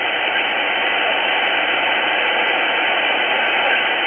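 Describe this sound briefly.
Tecsun S-2200x shortwave receiver in lower sideband giving a steady hiss of band noise as it is tuned up through the 80-meter amateur band, with no station coming in.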